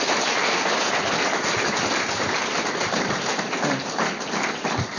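Audience applauding: dense, steady clapping that thins to more separate claps in the last couple of seconds.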